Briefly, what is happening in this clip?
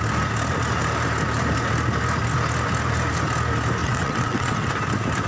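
Remote-control toy construction vehicle running.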